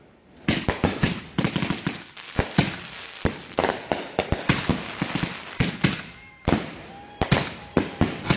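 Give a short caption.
Consumer aerial fireworks firing in rapid, irregular succession: sharp bangs and pops of launching and bursting shells, with crackle and hiss between them.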